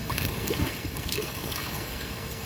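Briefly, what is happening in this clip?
Water trickling and dripping as it is tipped out of a plastic fish-carrier box, with scattered small knocks and taps as the box is handled.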